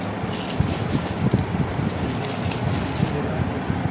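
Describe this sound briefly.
Steady rustling and handling noise with scattered light crackles.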